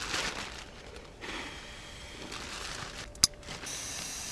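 Nylon pump sack crinkling as it is handled and squeezed, then a steady hiss of air being pushed through it into an inflatable sleeping mat, with one sharp click a little past three seconds in.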